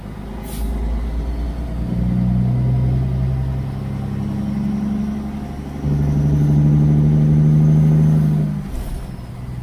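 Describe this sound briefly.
Straight-piped Kenworth semi truck's diesel engine accelerating up through the gears.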